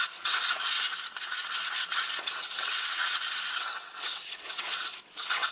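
Compressed air blasting from a long blow-gun wand into a trash pump's rusty pump housing, a loud steady hiss that breaks off briefly about five seconds in.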